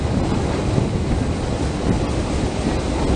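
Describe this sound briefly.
A DEMU (diesel-electric multiple unit) passenger train running steadily along the track, heard from an open carriage window. The train's running noise mixes with wind buffeting the microphone.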